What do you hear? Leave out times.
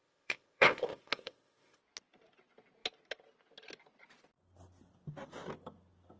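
Hammer blows on a steel punch driving the old wooden handle out of the eye of a rusty hatchet head clamped in a bench vise, metal on metal with a ringing tone. The blows come in quick runs of four to six.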